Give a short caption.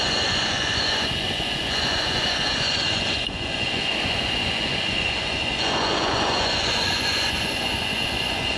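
Steady rushing cockpit noise of air and jet engine inside an F-16 in flight.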